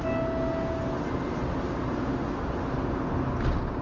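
Valley Metro Kinki Sharyo light-rail car standing at the platform with a steady hum. Just after the start a single warning tone sounds for about a second, and near the end the doors close with a thump.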